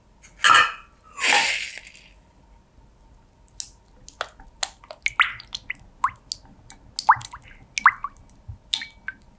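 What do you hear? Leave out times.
A glass bowl of cubed butter set down into a pan of hot water.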